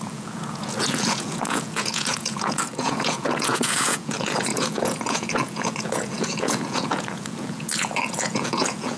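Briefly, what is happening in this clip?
Close-miked ASMR eating: messy chewing and biting into a burger smothered in cheesy Alfredo sauce, with a steady stream of small mouth clicks and crackles.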